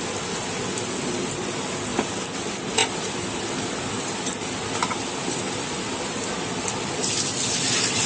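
Raw mutton pieces sizzling in hot oil with frying onions in a pressure cooker, with a few light clicks of a steel ladle against the pot as the meat is turned. The sizzle gets louder near the end.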